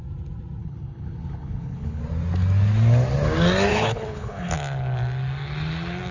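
Honda Civic Type R (FK2) with a turbocharged 2.0-litre four-cylinder accelerating hard past at close range. The engine note climbs to its loudest as the car goes by, drops, then climbs again as the car pulls away and fades.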